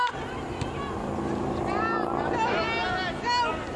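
Spectators and players shouting during a soccer game: a short shout right at the start, then more drawn-out calls from about halfway in, over a steady low hum.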